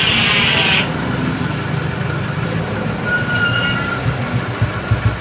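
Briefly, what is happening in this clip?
Street traffic: a motor vehicle engine running close by.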